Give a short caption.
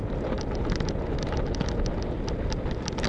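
Mountain bike rolling over a gravel track, its tyres rumbling steadily, with wind buffeting the camera microphone and frequent short rattles and clicks from the bike over the stones.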